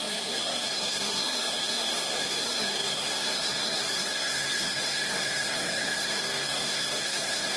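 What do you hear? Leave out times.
Mitsubishi F-2 fighter's single General Electric F110 turbofan running steadily during a ground engine run-up. It makes a constant jet rush with a high-pitched whine of several steady tones and no change in power.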